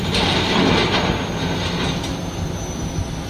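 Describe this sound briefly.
Sumitomo excavator's diesel engine running steadily while its shear attachment drops cut scrap steel into a steel container.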